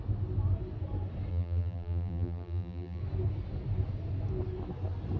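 Wind buffeting the phone's microphone, a steady low rumble with a faint hiss over it.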